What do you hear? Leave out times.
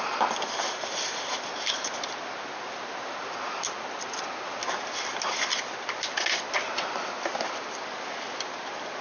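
Light clicks, taps and rustles of paper and card being handled: a cut-out paper spider with foam adhesive dots on its back being lifted and set against a card.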